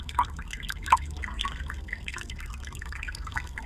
Eichepark, Berlin, Deutschland - river Wuhle, water flow, aircraft
sound of the river Wuhle, about 1km after its source. departing aircraft crossing from th east.
(SD702, AT BP4025)
Berlin, Germany, 28 March 2015, ~17:00